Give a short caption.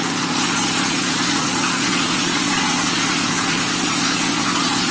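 Steady rushing of water circulating through a fish tank's pipework, with a steady low hum underneath.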